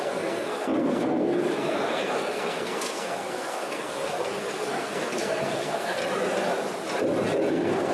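People talking in a large hall: voices coming through a stage microphone and the room. They are louder about half a second in and again near the end.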